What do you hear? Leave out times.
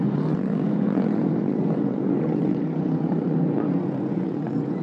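Steady, loud din of many motorbike and scooter engines running along the street as traffic streams past close by.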